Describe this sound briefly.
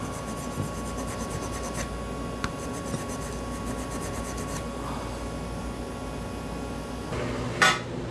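Hand deburring of a freshly machined aluminium bracket: a small abrasive pad rubbed over its cut edges in quick short strokes, over a faint steady high whine.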